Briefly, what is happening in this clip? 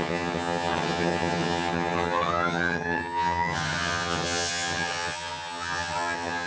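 Fire engine siren winding up.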